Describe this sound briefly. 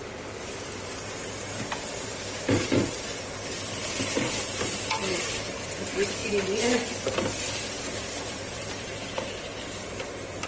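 Raw shrimp frying with onion, tomato and coriander in a large aluminium pot, a steady sizzle as they are stirred in with a wooden spoon.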